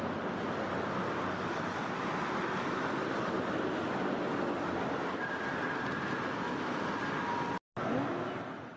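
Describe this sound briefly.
Shallow river water running over stones, a steady rushing.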